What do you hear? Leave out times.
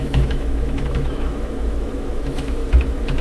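Typing on a computer keyboard: a run of separate key presses over a steady low hum.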